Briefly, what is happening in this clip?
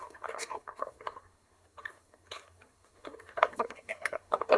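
Hard plastic toy car being handled: irregular clacks, knocks and rustling as it is moved about and a plush toy is pushed into it.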